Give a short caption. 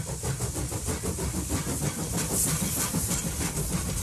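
A train running, with a fast, even beat over a steady low rumble and hiss.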